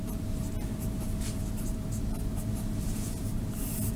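A pen writing on lined notebook paper: many short scratchy strokes as a math expression is written out, over a faint steady hum.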